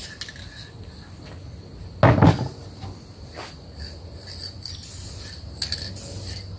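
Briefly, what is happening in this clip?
Aerosol spray can of clear satin lacquer hissing in many short bursts, one after another, as coats are sprayed onto wood.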